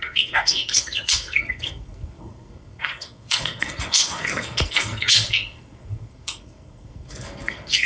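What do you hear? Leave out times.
Budgerigar chattering.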